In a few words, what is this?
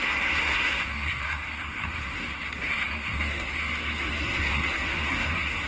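road noise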